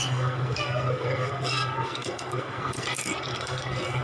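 Light metallic clinks and knocks from a steel kitchen spoon and pots being handled while a plant is repotted. They come scattered, the loudest about three seconds in, over a steady low hum.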